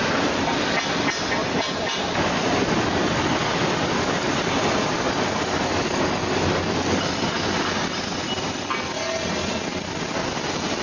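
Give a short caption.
Steady, dense rasping noise of a steel fabrication shop floor, with arc welding on steel beams.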